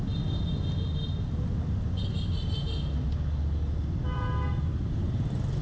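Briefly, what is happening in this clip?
City street traffic with a steady low rumble, and vehicle horns beeping several times in short toots.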